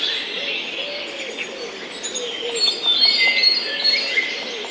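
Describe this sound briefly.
Several songbirds chirping and singing in short, repeated phrases over a steady background hiss.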